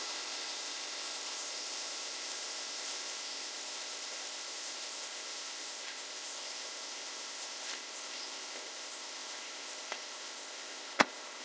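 Steady outdoor evening hiss with faint high insect chirring. A single sharp click near the end is the loudest sound, with a couple of fainter ticks shortly before it.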